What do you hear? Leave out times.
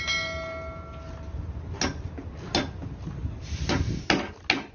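A knife chopping through fish on a wooden board.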